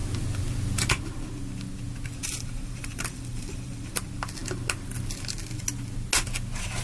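Small pick tool picking and prying at an iPod Mini's metal casing and internal retaining clip: scattered faint crunchy clicks and scrapes. Two sharp clicks stand out, one about a second in and a louder one near the end.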